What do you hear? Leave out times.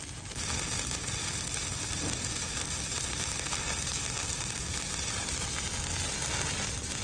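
Stick (electrode) arc welding on the seam of a steel air compressor tank: a steady crackling sizzle of the arc.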